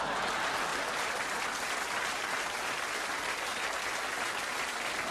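Studio audience applauding, a steady dense clapping.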